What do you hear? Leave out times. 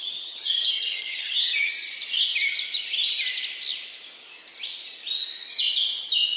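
Several songbirds singing at once.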